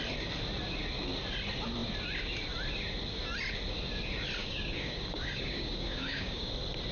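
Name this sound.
bird chick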